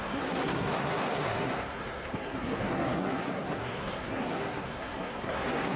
Soundscapes > Nature
Sea.Water.Wave.gull
Sea records with gull Recorded that sound by myself with Recorder H1 Essential